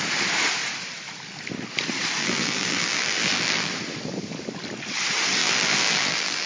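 Small waves washing onto a sandy beach, the hiss rising and falling every couple of seconds, with wind buffeting the microphone.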